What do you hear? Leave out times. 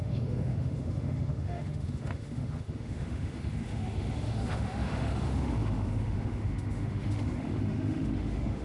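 Road traffic on the street, with wind rumbling on the microphone.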